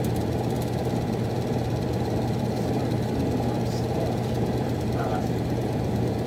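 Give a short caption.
Miller E2 furnace running: a steady, even hum and rumble of its blower, with a strong low tone that stays constant throughout.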